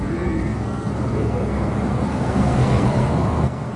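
Road and wind noise from a moving pickup truck over a low engine hum, growing louder and then stopping abruptly shortly before the end.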